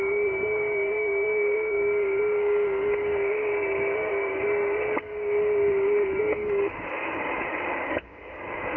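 FT8 digital-mode signals on the 40 m band coming from an Icom IC-7600 transceiver: several steady tones that step slightly up and down in pitch over a hiss of band noise. The loudest tone stops about three quarters of the way through. Near the end the hiss cuts off and a new set of tones begins, the next FT8 transmission period.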